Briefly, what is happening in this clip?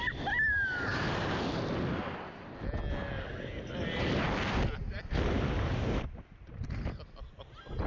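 Wind rushing over the on-board microphone of a SlingShot reverse-bungee ride as it launches and flies, with riders screaming and laughing.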